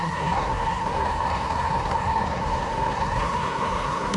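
Huina K3362 1:14 RC hydraulic dump truck running on its stand: a steady mechanical whine that steps up slightly in pitch about two thirds of the way through, over a low hum.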